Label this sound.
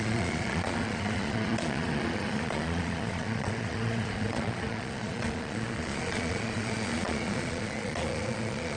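digging tool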